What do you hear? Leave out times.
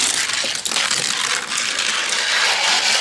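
Die-cast toy cars rolling fast down a plastic gravity-racing track: a loud rattling hiss of small wheels on the track, with scattered clacks.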